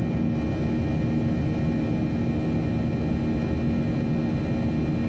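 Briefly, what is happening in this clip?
Jet airliner cabin noise during the climb after takeoff: the engines and airflow make a steady drone with several steady tones running through it.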